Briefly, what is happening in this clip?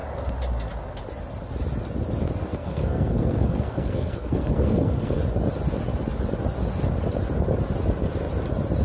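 Low rumbling wind noise on the microphone, with outdoor road noise as the camera moves along with the bicycle.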